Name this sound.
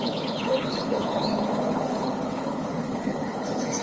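songbird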